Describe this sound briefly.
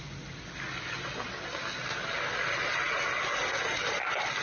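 Water poured into a hot frying pan of sautéed tomatoes, hissing and sizzling as it hits the pan.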